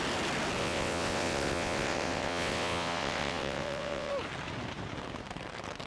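Thousands of firecracker strings taped over a car going off together in a dense, continuous crackling blast. About four seconds in it eases off into more separate bangs.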